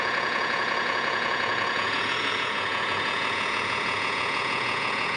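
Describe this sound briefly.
Radio-controlled model Komatsu HD405 dump truck running with a steady, engine-like drone.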